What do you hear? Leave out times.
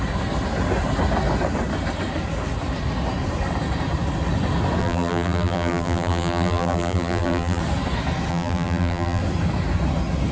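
Covered hopper cars of a Union Pacific grain train rolling past: a steady rumble and clatter of steel wheels on the rails.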